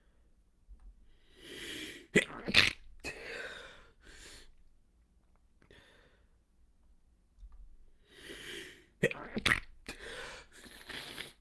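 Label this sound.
sneeze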